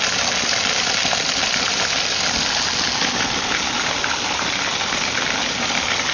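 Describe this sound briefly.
Waterfall's steady rush of falling water.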